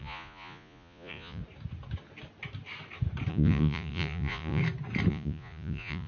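Hoary bamboo rat gnawing on a piece of bamboo: short rasping bites, about three a second, through the second half, over uneven low thumps.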